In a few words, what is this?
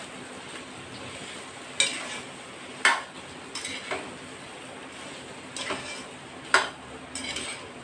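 spatula and pan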